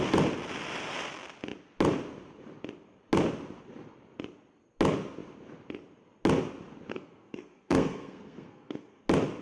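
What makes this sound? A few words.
firework cake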